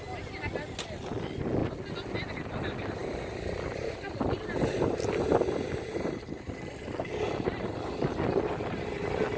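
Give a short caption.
Outdoor street ambience: indistinct chatter of people around, with a motor vehicle running nearby.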